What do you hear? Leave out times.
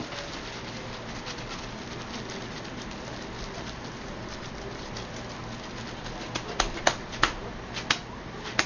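Kitchen background noise with a steady low hum, broken by sharp clacks of utensils.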